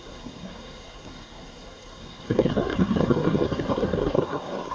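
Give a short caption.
A scuba diver's regulator breathing underwater.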